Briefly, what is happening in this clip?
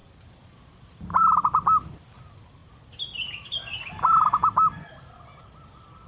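Zebra dove cooing.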